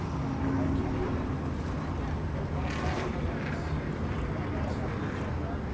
Stafford Speedway - Open Modified Feature
The sound of 23 Open Modifieds at Stafford Speedway in their 81 lap feature race